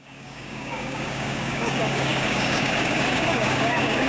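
Outdoor street ambience fading in from silence: a steady low hum like a running engine, with distant voices over it.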